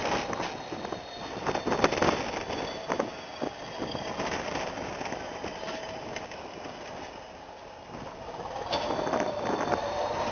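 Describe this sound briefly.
Hastings diesel-electric multiple unit 1001 running past at low speed, its coach wheels knocking irregularly over the rail joints.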